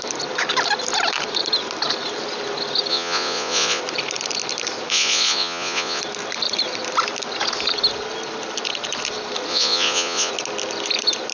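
Scattered small clicks, ticks and scrapes of a screwdriver backing screws out of the plastic head housing of a MotorGuide Xi5 trolling motor, with the housing being handled between turns.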